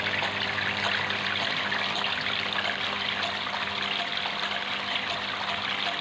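Water trickling and splashing steadily from the spouts of a small homemade cement tabletop fountain into its pebble pool, with a faint steady low hum underneath.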